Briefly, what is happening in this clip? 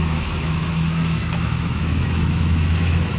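Water poured onto a hot pan of frying buns hisses and sizzles.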